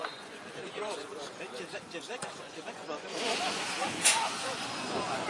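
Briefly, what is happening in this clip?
Several voices talking at a football pitch.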